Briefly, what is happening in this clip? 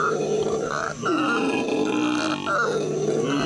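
Black howler monkeys howling.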